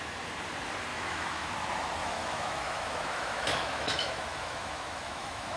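Narrow-gauge steam rack locomotive moving slowly with a steady hiss of escaping steam. A couple of sharp metallic clanks come about three and a half seconds in.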